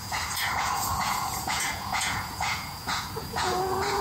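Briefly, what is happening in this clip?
Hens calling.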